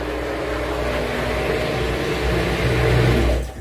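Front-loading inverter washing machine running as its spin cycle starts: a steady whir over a low hum, its tones shifting as the drum turns, dropping away near the end.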